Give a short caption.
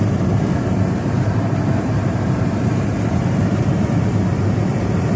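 Car cabin noise at highway speed: a steady drone of engine, tyres and wind heard from inside the car.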